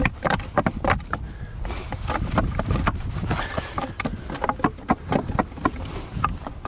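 A dog digging and nosing into a narrow gap between boulders after a hiding mink: a quick, irregular run of scrapes, knocks and sniffs on rock, over a low wind rumble on the microphone.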